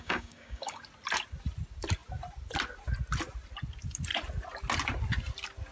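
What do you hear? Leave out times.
A long handle stirring a bucket of stinging nettles steeped in water, a homemade nettle macerate fertilizer.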